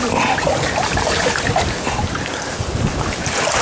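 River water washing and lapping around a wading angler's legs and the drift boat, with some wind on the microphone. Near the end comes a brief splash as a hooked trout is grabbed by hand in the shallows.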